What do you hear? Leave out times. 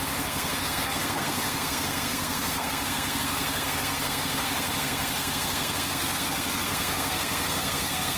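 A sawmill's engine idling steadily, running with no log in the saw.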